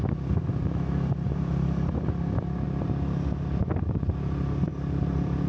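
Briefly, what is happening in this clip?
Motorbike engine running steadily while riding.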